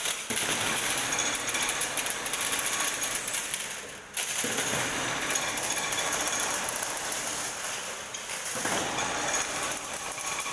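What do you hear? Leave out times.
Chain-link wire crimping machine running with a fast metallic clatter, with crimped wire pieces clinking against each other. The clatter breaks off briefly and starts again a few times.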